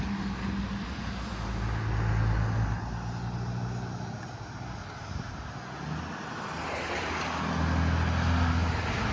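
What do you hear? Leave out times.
Heavy diesel trucks driving past on a street: a dump truck's engine running as it moves off.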